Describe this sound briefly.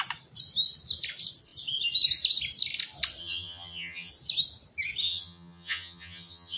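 Mugimaki flycatcher singing non-stop: a fast, rambling string of high chirps and twitters with hardly a pause. A steady faint high tone runs underneath.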